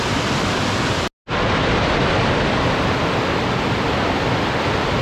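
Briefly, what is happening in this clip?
Mountain stream rushing over rocks.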